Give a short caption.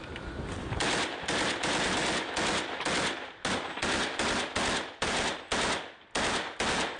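Close Kalashnikov-type assault rifle fire.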